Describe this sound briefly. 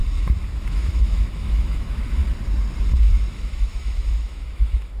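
Skis slicing through heavy, wet slush, a swishing hiss over a low rumble.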